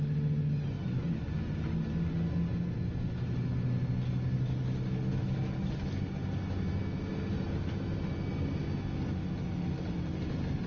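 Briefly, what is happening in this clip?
Dennis Dart SLF single-decker bus with a Voith automatic gearbox under way, heard from inside the saloon: loud engine and transmission whine that rises and falls in pitch several times as the bus pulls away, accelerates and slows.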